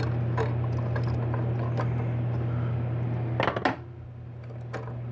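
Light metallic clicks and taps of a steel snap ring and clutch parts being worked into a 4L80E automatic transmission's direct clutch drum, with a short sharp clatter of metal on metal, snap-ring pliers set down on the metal bench, about three and a half seconds in, over a steady low hum.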